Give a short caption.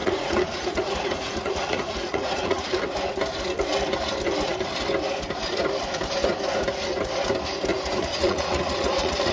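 New Record dragsaw running: its stationary engine chugging steadily with a fast, even beat while the crank drives the long crosscut blade back and forth, rasping through the log.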